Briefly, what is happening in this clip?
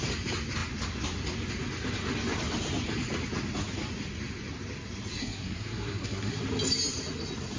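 Empty CSX rotary-end coal hopper cars rolling past, a steady rumble of wheels on rail with clickety-clack over the joints and a few brief high-pitched wheel squeals.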